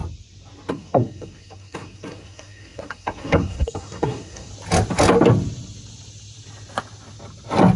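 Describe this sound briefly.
Metal knocks and clanks from a Detroit Diesel 6-71's valve cover as it is worked loose by hand.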